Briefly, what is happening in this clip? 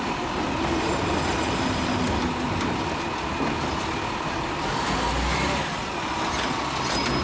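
Diesel Autocar ACX garbage truck running as it pulls up to the carts.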